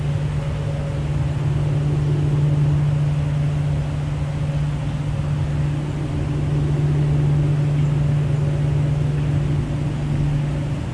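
A steady low mechanical hum, like an engine running, with a rumble beneath it.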